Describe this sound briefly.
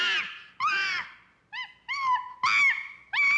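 Chimpanzee screaming, a run of loud, high, rising-and-falling calls.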